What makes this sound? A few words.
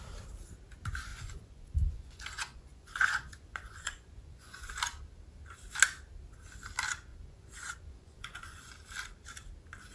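dog brush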